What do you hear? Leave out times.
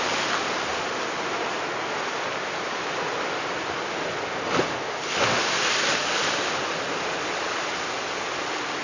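Rough storm-surge sea breaking against stone steps and a sea wall: a steady wash of surf.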